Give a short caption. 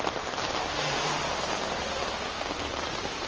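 Heavy rain pattering steadily on an umbrella overhead.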